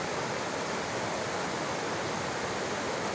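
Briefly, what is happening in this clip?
Mountain stream rushing and splashing over a cascade of boulders, a steady continuous water noise.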